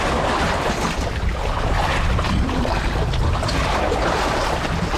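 Wind rumbling on the microphone over the noise of the sea around a small fishing boat, steady, with small scattered knocks.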